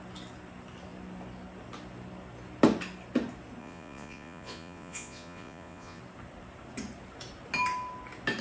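Chopsticks and a spoon clicking against ceramic bowls and a pan during a meal: a handful of scattered taps, one near the end leaving a brief ringing tone.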